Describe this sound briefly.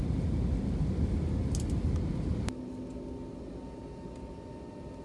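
Airliner cabin noise heard at a window seat.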